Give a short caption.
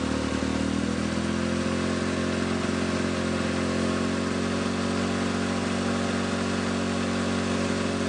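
Rebuilt two-stroke engine of a 1965 Lawn Boy 19-inch model 5233 rotary mower running steadily.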